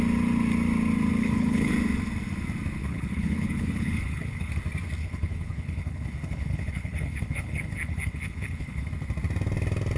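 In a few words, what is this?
ATV engine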